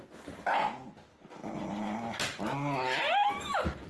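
Dogs at play: a sharp bark about half a second in, then a couple of seconds of play-growling that rises in pitch into a yelping whine and cuts off near the end.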